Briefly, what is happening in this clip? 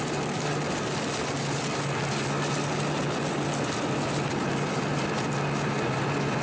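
Two-stroke snowmobile engine running at a steady cruising speed, heard from on board the moving sled, with a constant low drone over the rush of track and wind noise.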